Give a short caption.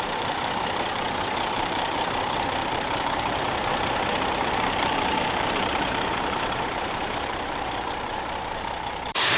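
Diesel engine of a milk tanker semi-truck running steadily at idle.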